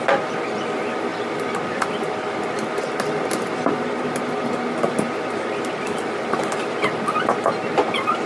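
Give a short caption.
Sharp metallic clicks and snaps, some single and some in quick clusters, as pliers pry and tear spot-welded nickel strip off the tops of 18650 lithium-ion cells.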